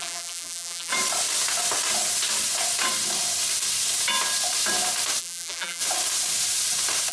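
Onions, garlic and herbs sizzling in hot fat in a Dutch oven where chicken has just been browned, with a few scrapes and knocks as they are pushed off a wooden cutting board into the pot. The pan is very hot, a little hotter than the cook wants.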